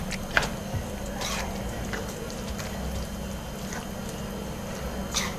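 Steel spoon stirring thick semolina batter with chopped vegetables in a bowl: faint wet squelching with a few light clicks of the spoon against the bowl.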